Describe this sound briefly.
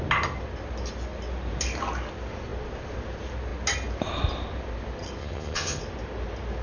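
Spoon stirring a thin, watery curry in a metal kadai.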